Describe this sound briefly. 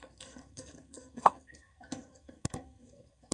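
Small clicks, taps and scrapes of hands and a screwdriver working wires into the screw terminals of a dimmer circuit board.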